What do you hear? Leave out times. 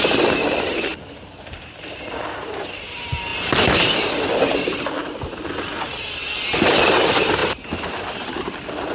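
Enduro mountain bike riding dirt jumps: tyres rolling and scrubbing over dirt, swelling and fading as the bike passes. Several sharp thuds of landings.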